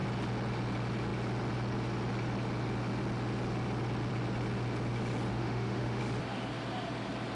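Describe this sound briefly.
Heavy fire-truck diesel engine running steadily with a deep hum.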